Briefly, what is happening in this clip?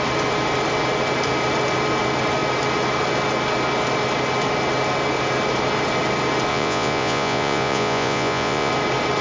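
Industrial boiler furnace firing: a steady roar with several constant humming tones, unchanging throughout.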